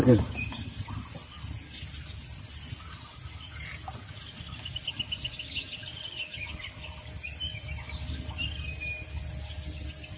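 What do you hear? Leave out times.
Steady high-pitched insect drone, with a faster pulsing insect call above it, both running unbroken.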